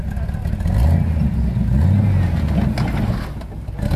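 Jeep's engine revving in surges as it climbs a steep dirt hill, the pitch rising and falling with the throttle and easing off briefly just before the end.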